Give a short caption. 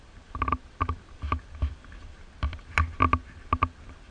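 Irregular knocks and light rattles of a body-mounted GoPro in its housing, jolted as the wearer walks, over a low rumble of wind and handling noise on the microphone.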